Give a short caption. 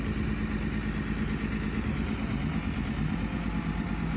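A heavy truck engine idling steadily, with people's voices in the background.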